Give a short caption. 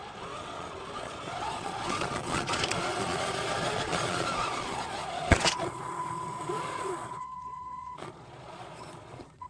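RC truck's electric drive heard from on board.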